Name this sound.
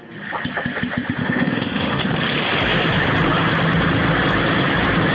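Wankel engine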